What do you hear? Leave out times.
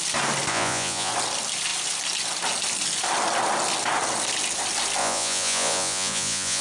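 A garden hose spraying water onto civets in a wire-mesh cage, a steady hiss and spatter that swells at times as the jet hits fur, wire and floor.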